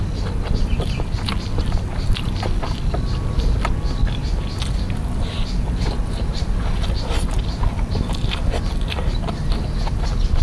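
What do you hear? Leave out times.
Close-up chewing of a mouthful of fried rice vermicelli and smashed tempe eaten by hand, with scattered short, sharp wet mouth clicks.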